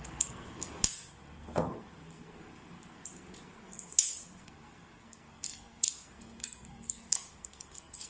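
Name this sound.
plastic wrap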